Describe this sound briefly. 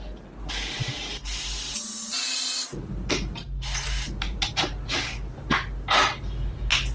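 Short workshop sounds of tools on metal: rasping scrapes, a brief loud burst of a cordless drill, and a run of sharp clicks and taps.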